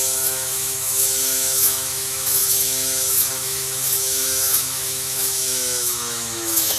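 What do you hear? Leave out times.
Battery-operated weed eater with a cutting blade, its electric motor whining steadily.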